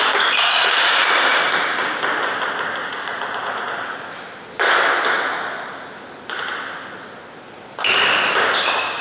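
Table tennis ball clicking off the bats and the table in a quick rally, with a few single clicks in a lull. A new run of rapid clicks starts about seven and a half seconds in.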